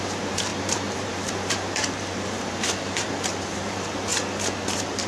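Steady low background hum, with a dozen or so light clicks and ticks scattered irregularly through it.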